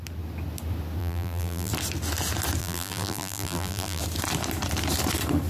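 Paper mail being handled with gloved hands: an envelope and papers rustling and crinkling. It is quieter at first, then grows into busy, irregular crinkling from about one and a half seconds in.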